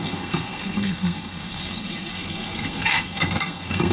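Kitchen handling sounds over a steady hiss, with a sharp clatter of kitchenware about three seconds in and a few more knocks near the end.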